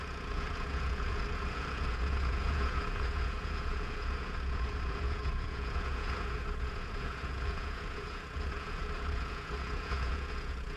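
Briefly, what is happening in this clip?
Motorcycle engine running steadily while riding along a road, with wind rumbling on the microphone.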